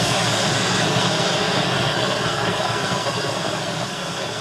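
Pink-noise test signal from a DAW signal generator, set to −20 dB RMS, playing as a steady, even hiss through the left-hand studio monitor to calibrate it to 79 dB SPL. It eases gradually quieter through the second half.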